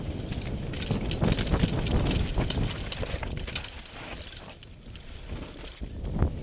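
Mountain bike descending a dry dirt trail at speed: tyres on loose dirt, with wind on the microphone and the bike rattling in frequent clicks and knocks. It eases off for a moment past the middle, then a sharp knock comes near the end.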